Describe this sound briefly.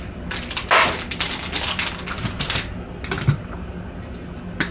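Hands unwrapping and opening a small cardboard trading-card box: plastic shrink wrap crinkling and cardboard rustling in short, scattered bursts with light clicks.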